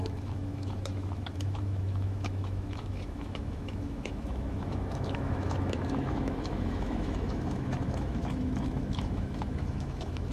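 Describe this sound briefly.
Australian Kelpie licking and chewing raw food from a glass dish.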